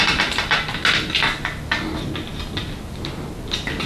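Small screwdriver driving a screw into a 3D-printed plastic spoiler: a quick, uneven run of light clicks and scrapes, sparser toward the end.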